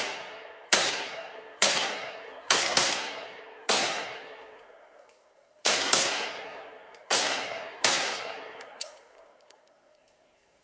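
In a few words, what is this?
rifle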